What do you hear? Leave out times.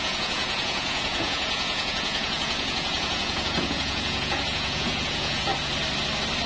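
Sawmill bandsaw, a Pandan 36, running steadily as it saws a wadang log into beams. A few short sharp knocks sound here and there.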